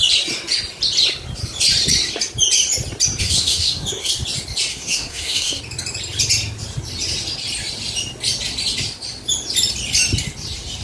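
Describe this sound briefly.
Day-old lovebird chicks cheeping in quick, irregular runs of thin, high-pitched calls, begging to be fed.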